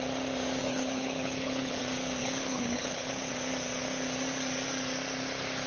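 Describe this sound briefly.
Four-wheel-drive diesel pickup trucks at full throttle pulling a weight sled, their engines held at high, steady revs.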